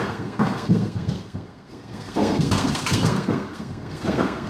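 Heavy hail pelting hard ground and surfaces: a dense, irregular clatter of knocks and thuds that eases briefly about two seconds in.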